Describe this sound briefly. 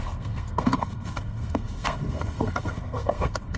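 Handling noises of a plastic infant car seat base being positioned on a back seat: scattered knocks, clicks and scrapes.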